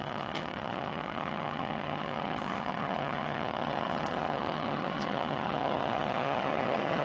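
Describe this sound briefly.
A road vehicle approaching, its tyre and engine noise growing steadily louder.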